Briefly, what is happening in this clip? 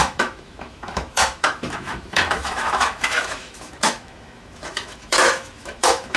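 Thin vacuum-formed plastic sheet being bent and snapped apart along knife-scored lines, a series of sharp cracks and clicks with crinkling between them as the scored pieces break free.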